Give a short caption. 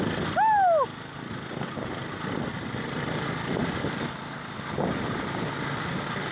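Motorcycle engine running with wind noise while ridden.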